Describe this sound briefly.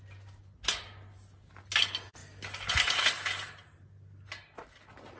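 Metal clanks and rattles from a folding steel mesh table as its frame and legs are swung open and set.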